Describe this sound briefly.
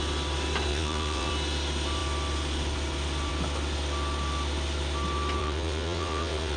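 Kobelco SK160 excavator's diesel engine running steadily under load.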